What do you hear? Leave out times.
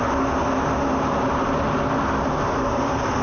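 Steady drone of an F-16 in flight, heard from inside the cockpit, with a low, even hum running under it.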